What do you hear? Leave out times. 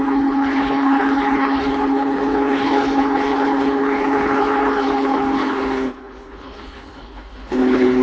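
Union Pacific Big Boy 4014's chime steam whistle sounding a chord.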